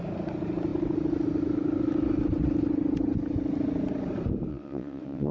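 Hummer bow (guwangan) on a Balinese bebean kite droning in the wind: one steady, slightly wavering tone that fades out about four and a half seconds in, over wind rumble on the microphone.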